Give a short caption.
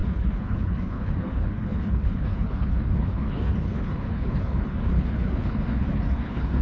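Steady low rumble of distant city road traffic, with no distinct events standing out.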